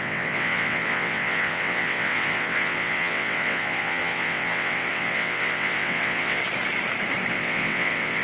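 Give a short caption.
Steady rain falling at night, a continuous hiss with a few sharp drip ticks.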